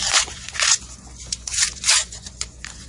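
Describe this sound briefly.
Wax-paper wrapper of a 1990 Donruss baseball card pack being torn open and crinkled by hand.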